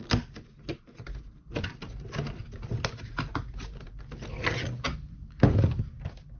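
Clear plastic Funko Pop protector being opened and the cardboard box slid out of it: a string of plastic clicks and scrapes, with a louder rubbing scrape about five and a half seconds in.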